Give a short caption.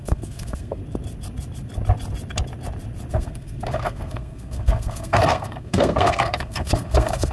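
Water running from a kitchen tap in a few separate spells.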